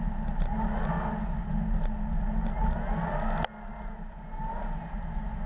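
Audi car's engine revving hard on an ice driving track, its pitch climbing twice, with a few sharp ticks over it. A little under three and a half seconds in, the sound breaks off sharply and comes back quieter, then builds again.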